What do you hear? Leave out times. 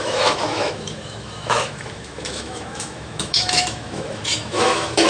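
A metal utensil clinking and scraping against an aluminium cooking pot, in several bouts.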